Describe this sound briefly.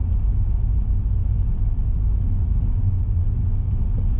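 A car driving, with a steady low rumble of road and engine noise.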